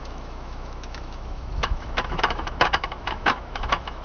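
Irregular light clicks and clacks, starting about one and a half seconds in, of a small folding camp table with a wooden slat top and metal legs being unfolded and set up. Low wind rumble on the microphone before them.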